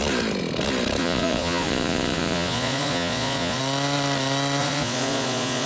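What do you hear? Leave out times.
Stihl chainsaw cutting through a wood burl at full throttle.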